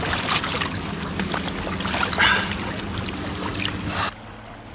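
River water lapping and splashing around a landing net held in the shallows, with scattered small splashes over a steady rush of flowing water. The sound drops suddenly to a quieter hiss about four seconds in.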